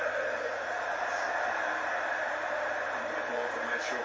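Steady hiss with a low hum and faint, muffled voices in the background, as from a television playing in the room.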